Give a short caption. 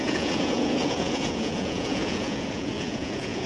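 Snowplough truck clearing a snowy street, its front steel blade scraping along the road with a steady rumbling under the truck's engine.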